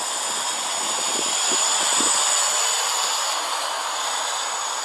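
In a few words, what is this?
quadcopter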